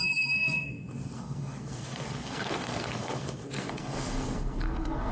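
A bright, bell-like chime ringing out and fading away over about a second, followed by faint rustling and quiet room tone.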